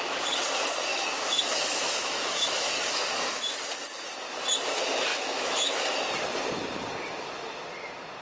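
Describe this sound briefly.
Amtrak passenger train approaching with a low rumble.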